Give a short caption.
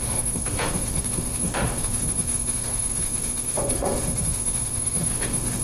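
Room tone.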